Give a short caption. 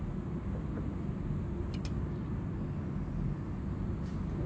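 Steady low background rumble.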